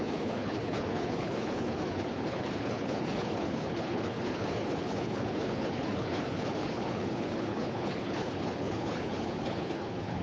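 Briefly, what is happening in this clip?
Subway train crossing the Manhattan Bridge's steel deck overhead, heard from beneath as a steady, unbroken rattle and rumble of wheels and steelwork.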